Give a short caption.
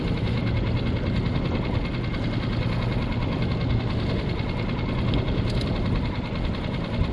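Six-horsepower Mercury outboard motor running steadily, a constant low hum with a fast, even ticking over it.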